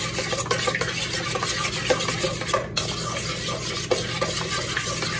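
Dip ingredients (softened cream cheese, ranch, buffalo sauce and shredded canned chicken) being stirred in a stainless steel mixing bowl. It is a steady soft scraping with a few faint clicks against the bowl.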